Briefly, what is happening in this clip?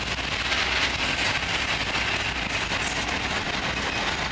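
Freight train of cement hopper wagons rolling past: a steady rolling rumble and rattle of steel wheels on the rails, with faint clicks scattered through it.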